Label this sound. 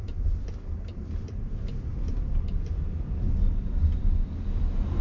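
car turn signal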